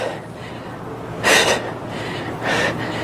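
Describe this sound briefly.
A person breathing hard through a set of dumbbell push presses.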